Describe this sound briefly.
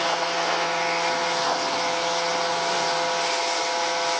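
Wholesun 3000 PSI electric pressure washer running steadily: a steady motor and pump hum under the hiss of the water jet spraying onto a car body.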